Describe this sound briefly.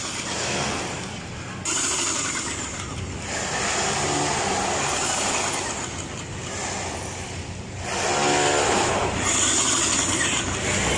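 Road vehicles passing one after another, each swelling up and fading.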